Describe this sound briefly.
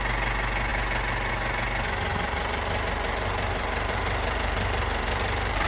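Yanmar inboard marine diesel engine running steadily, heard close up in its open engine compartment.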